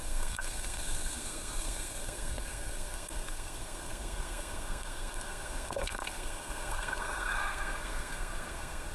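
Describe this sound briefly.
Seawater sloshing and splashing around a waterproof action camera held at the surface, dipping in and out of the water, with irregular sharp clicks and knocks.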